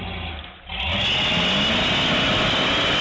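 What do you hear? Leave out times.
A rock-crawling Jeep's engine running at low revs.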